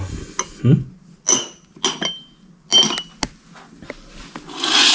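A few light clinks of small hard objects, like glass or metal being handled: three sharp clinks with a brief ring, and some fainter ticks. A soft rush of noise comes near the end.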